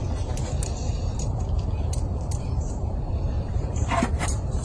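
Scattered light clicks and clinks as a puppy steps and turns on a plastic training platform, from its nails and collar hardware, with one stronger clink about three and a half seconds in. A steady low rumble runs underneath.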